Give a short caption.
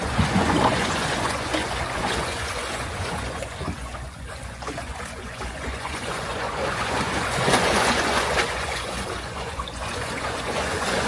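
Sea waves washing onto a beach, a steady hiss of surf that swells several times as waves break.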